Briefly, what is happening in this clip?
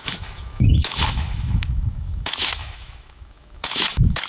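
Suppressed rifle shots through 3D-printed Inconel 718 suppressors: a quick string of about half a dozen shots.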